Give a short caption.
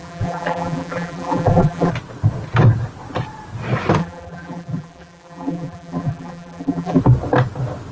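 Irregular knocks, clicks and scrapes of handling as an amplifier board and its back panel are fitted into a speaker cabinet and pressed into place.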